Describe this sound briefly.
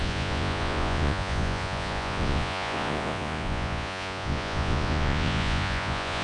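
Shore-break surf washing in and out over the sand, with wind buffeting the microphone in low gusts.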